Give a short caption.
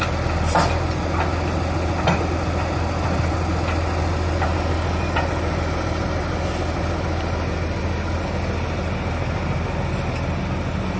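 Ruston-Bucyrus 30-RB dragline running steadily, its engine note low and even throughout.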